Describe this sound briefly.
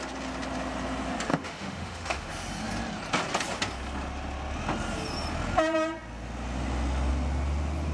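Automated side-loader garbage trucks' diesel engines running.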